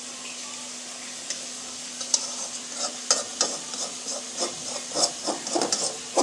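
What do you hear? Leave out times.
Prawns frying in oil in a metal wok: a steady sizzle with a faint hum underneath.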